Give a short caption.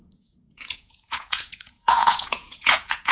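Close-up ASMR eating sounds of biting and chewing meat off a barbecue-glazed roast chicken drumstick: runs of sharp, wet mouth clicks with a few short pauses.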